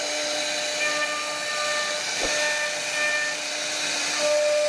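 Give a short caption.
CNC router spindle carving wood.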